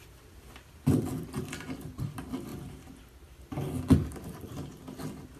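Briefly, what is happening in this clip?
A cloth rubbing and wiping around a bathtub's drain opening, cleaning off old plumber's putty.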